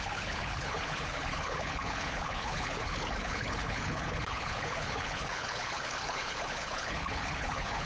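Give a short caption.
Shallow stream water trickling and flowing over rocks and sand, a steady running-water sound.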